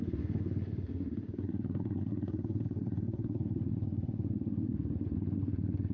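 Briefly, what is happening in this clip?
Apollo RFZ X18 125cc pit bike's single-cylinder four-stroke engine idling steadily.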